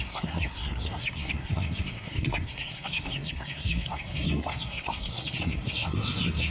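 A brood of Aseel chicks peeping nonstop, many quick falling cheeps overlapping one another.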